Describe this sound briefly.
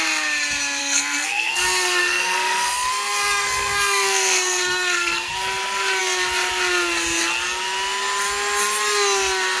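A high-speed rotary bit in a small table cuts the edge of a carbon-fibre plate with a whining, grinding sound.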